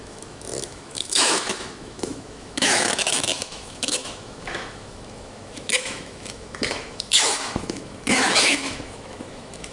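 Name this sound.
packing tape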